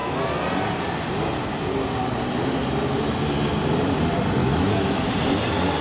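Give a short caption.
Motorcycle engines revving hard during stunt riding.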